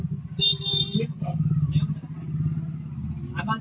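A motor vehicle's engine running steadily, with a short horn toot about half a second in.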